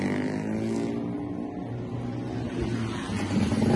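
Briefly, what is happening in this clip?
Moto3 Honda 250 cc single-cylinder four-stroke racing engines being started and revved. The revs rise and fall over and over.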